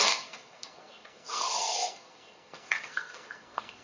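Aerosol whipped cream can spraying in two short hissing bursts, with a few small clicks near the end.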